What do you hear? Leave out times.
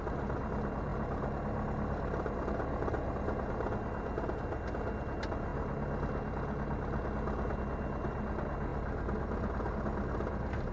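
Diamond DA40 single-engine light aircraft's piston engine and propeller running steadily at low taxi power, heard from inside the cockpit.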